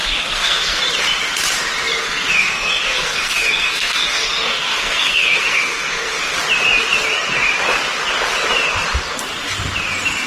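Woodland birdsong: several birds twittering in short, repeated phrases over a steady background hiss, with a rustle of leaves and plants near the end.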